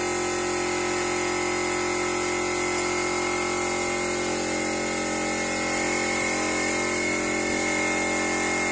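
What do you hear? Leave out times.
Small portable electric air compressor running steadily, with the hiss of a spray gun spraying PU polish.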